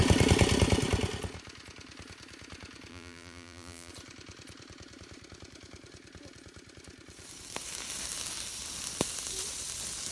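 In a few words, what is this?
roasting meat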